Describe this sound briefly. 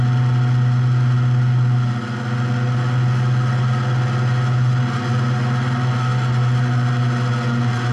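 Loud soundtrack of an art video played back through the room's speakers: a steady, machine-like droning hum with a higher whine above it.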